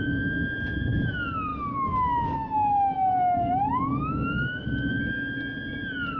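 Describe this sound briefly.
Ambulance siren sounding a slow wail, heard from inside the cab. Each cycle rises quickly, holds at the top.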